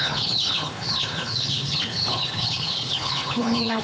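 Chicks cheeping: a steady run of short, high, falling chirps, several a second. A low voice-like call starts just before the end.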